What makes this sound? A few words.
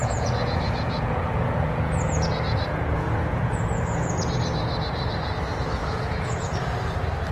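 songbird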